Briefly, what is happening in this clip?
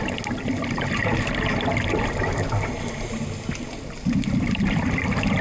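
Underwater sound of a scuba diver's exhaled bubbles from the regulator.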